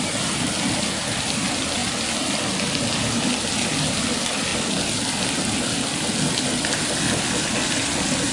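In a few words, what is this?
falling water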